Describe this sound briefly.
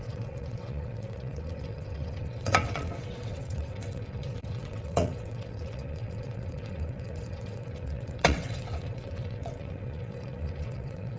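Liquid in a stainless steel pan sizzling steadily and dying down as the pan cools after the heat is turned off, over a steady low hum. About eight short knocks and scrapes of a ladle against the pan as food is scooped out.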